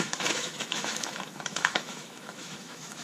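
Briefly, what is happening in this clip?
Sheet of adhesive sign vinyl crinkling and crackling in the hands as its backing paper is worked loose and peeled apart.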